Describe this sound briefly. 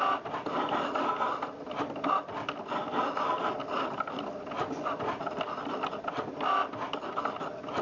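Cricut Joy cutting machine cutting an infusible ink sheet with its fine point blade: its motors whir steadily as the blade carriage and mat feed move, with many small ticks along the way.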